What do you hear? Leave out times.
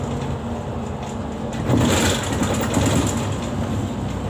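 City bus engine and drivetrain running under way, heard inside the passenger cabin, with a whine that rises in pitch as the bus gathers speed.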